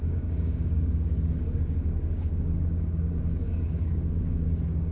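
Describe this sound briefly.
A city bus heard from inside the passenger cabin while it drives along: the engine and running gear make a steady low rumble.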